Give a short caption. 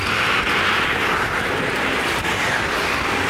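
Road traffic on a town high street: cars driving past one after another, their tyre and engine noise swelling and fading.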